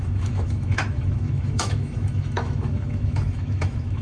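Cookware on a gas stove clinking: about five short sharp clicks and knocks, the loudest near the middle, over a steady low hum.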